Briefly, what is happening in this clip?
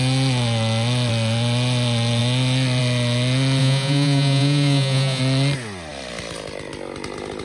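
Two-stroke chainsaw cutting through a large sycamore round at full throttle.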